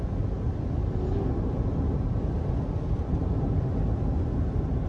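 Steady road noise inside a moving car: a low, even rumble of tyres and engine.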